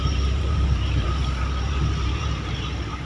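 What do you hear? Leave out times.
Radio-controlled model CN-235's motors and propellers running with a steady whine as the model flies in low and lands, over a constant low rumble of wind on the microphone.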